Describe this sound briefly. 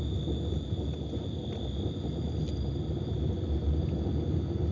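A steady low rumble runs throughout.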